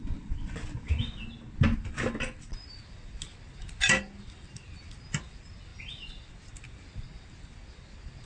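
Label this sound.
clicks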